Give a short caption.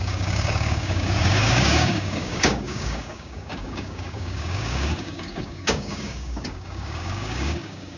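Heavy diesel engine of earth-moving equipment running steadily, its pitch stepping a few times.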